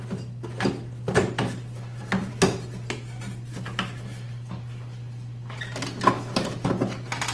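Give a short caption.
Paintbrush bristles and handle brushing and scraping dust off the circuit boards and metal chassis inside an opened Sony PVM CRT monitor.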